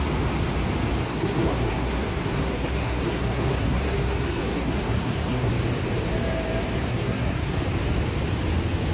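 Steady rushing of a fast-flowing, swollen river running through a concrete channel, with a few faint brief tones in the background about halfway through.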